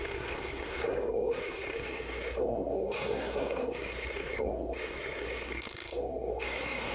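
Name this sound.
RC excavator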